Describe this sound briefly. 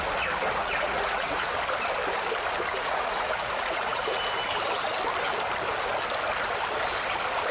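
Running water trickling steadily, with short high chirps now and then.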